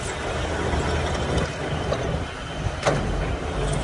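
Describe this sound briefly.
Metal lathe running steadily while its threading tool cuts a thread on a steel shaft.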